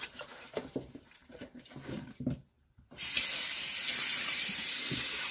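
Kitchen tap turned on, water running steadily into a stainless steel sink and over a raw chicken, starting a little over two and a half seconds in after a brief silence. Before that, a few soft knocks and rubs as the wet chicken is handled in the sink.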